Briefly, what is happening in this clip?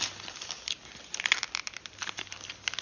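Packaging being handled as hands open a small boxed lipstick: light crinkling with scattered small clicks and crackles.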